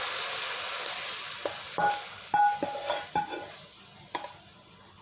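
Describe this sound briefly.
Leftover oil sizzling in a non-stick frying pan just taken off the heat.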